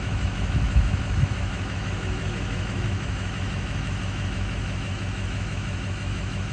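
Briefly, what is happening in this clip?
Open-air tour bus engine running with a steady low drone, heard from aboard the bus.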